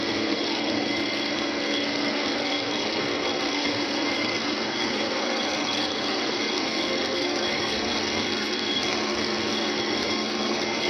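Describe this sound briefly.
Engine-room machinery of a chemical tanker running: a loud, steady din with constant high-pitched whines through it.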